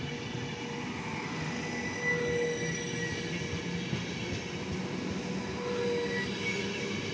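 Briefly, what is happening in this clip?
Trenitalia Intercity coaches rolling slowly along the platform: a steady rumble of wheels on the rails.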